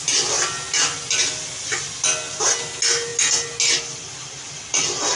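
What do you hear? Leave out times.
A metal spatula scraping and clinking against a metal kadhai (wok) as chopped capsicum is stirred into tomato-onion masala.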